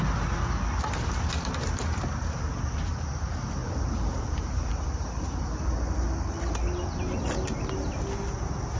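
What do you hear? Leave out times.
Split firewood knocking as pieces are set into a wooden bundling rack.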